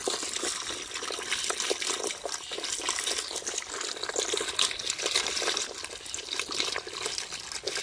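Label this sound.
pouring water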